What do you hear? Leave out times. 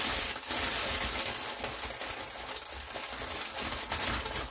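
Cooking oil heating in a nonstick frying pan over a gas flame, a fluctuating crackling hiss full of tiny pops.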